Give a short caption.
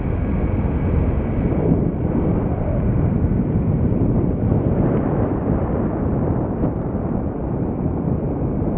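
Steady wind rushing over the microphone of a camera on a moving bike, with low road rumble underneath.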